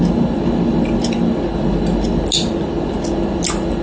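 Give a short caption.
Cutlery clinking and scraping on a ceramic plate while eating.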